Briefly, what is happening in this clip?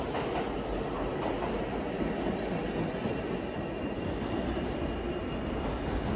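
R142-family New York City subway train running along the track, with a continuous rumble and high wheel squeal.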